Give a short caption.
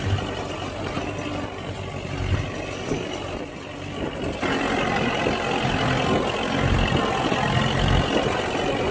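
Kubota MU4501 tractor's four-cylinder diesel engine running steadily as it pulls a tine cultivator through the soil.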